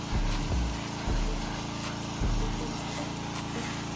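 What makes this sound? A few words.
pressure washer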